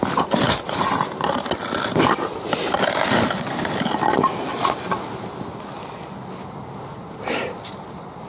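A hand digging tool scraping and chopping into stony soil, with dense crunches and clicks of earth and small stones for about five seconds. After that, only faint rustling as the loosened soil is picked over by hand.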